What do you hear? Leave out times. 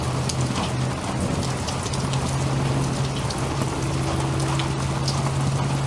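Heavy rain falling steadily, with close drops ticking sharply now and then.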